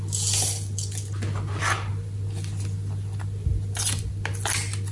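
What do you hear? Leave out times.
Small plastic cups of soft modelling clay being handled and opened, with lids twisted and pulled off. The plastic gives short tearing, crinkling rustles and sharp clicks at irregular intervals over a steady low hum.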